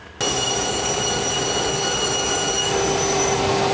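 Machinery running steadily with a high, multi-tone whine, starting suddenly about half a second in and fading out near the end.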